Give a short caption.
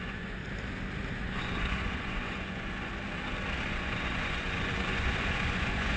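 Polaris RZR side-by-side being driven on a paved highway.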